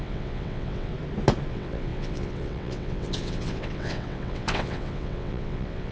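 Steady low hum of room noise with a few sharp clicks, the loudest about one and a half seconds in and another about four and a half seconds in.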